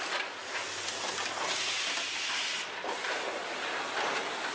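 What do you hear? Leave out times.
Power-strip automatic assembly machine running: a steady hiss with frequent short clicks and clacks from its moving parts.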